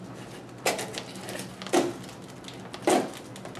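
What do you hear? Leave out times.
Packing tape being pulled and torn from a cardboard box: a series of about ten short scratchy rips and scrapes.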